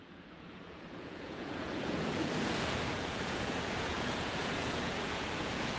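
Hayabusa/Super Komachi Shinkansen (E5 and E6 series coupled) passing through the station at high speed without stopping: a rush of air and wheel noise that builds for about two seconds, then holds loud and steady.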